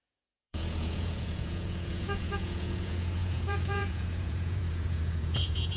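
Loud, steady low drone of a car driving, starting abruptly under a second in, with a car horn giving two quick double toots about a second and a half apart and a higher-pitched toot near the end.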